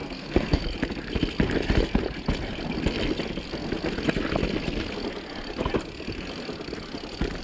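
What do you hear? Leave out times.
Mountain bike riding fast down a dirt singletrack: a steady rumble of tyres on the trail, with frequent short knocks and rattles as the bike goes over rough ground.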